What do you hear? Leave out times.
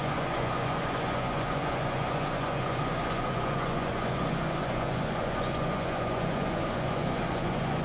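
Jeep Grand Cherokee's engine idling steadily, left running to charge the battery.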